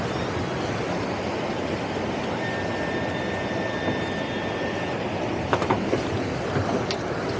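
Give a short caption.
Steady running noise of a towboat under way: engine, wind and water together.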